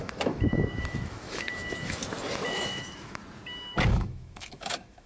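Subaru Impreza WRX STi car door: it opens with a knock, the car's warning chime beeps about once a second, and the door shuts with a heavy thump about three and a half seconds in. A few clicks follow, then a faint steady hum starts near the end.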